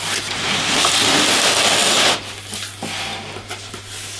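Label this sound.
packaging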